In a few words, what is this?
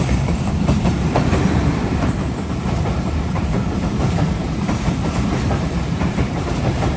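train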